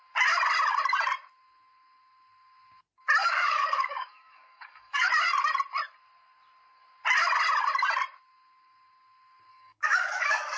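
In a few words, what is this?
turkey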